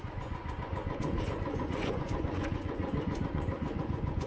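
Motorcycle engine running at low riding speed, heard close up from the rider's position, with a fast uneven putter of exhaust pulses.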